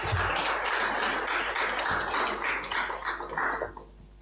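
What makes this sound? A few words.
applause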